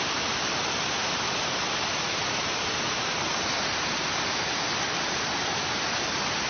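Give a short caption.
White water of a rocky forest stream rushing over boulders and a small waterfall.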